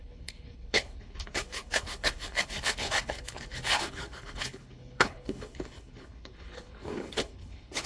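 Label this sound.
utility knife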